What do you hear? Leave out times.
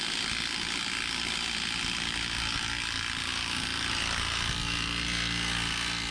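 Cordless DeWalt impact wrench running steadily on the bolt of a hub-bearing press tool, drawing the rear hub into a new wheel bearing.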